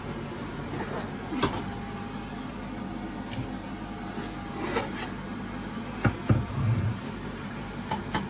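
Metal cookware knocking and clattering on a gas hob as pans are moved and a nonstick kadhai is set down, a few scattered knocks with the loudest pair and a dull thump about six seconds in, over a steady background hum.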